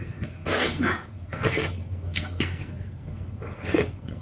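Kimchi ramen broth being slurped from a plastic spoon in a handful of short, noisy sips and breaths. The loudest sip comes about a second in.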